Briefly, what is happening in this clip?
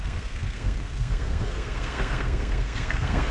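Wind buffeting the microphone of a camera on a mountain bike riding dirt singletrack, over tyre and bike rattle from the rough trail.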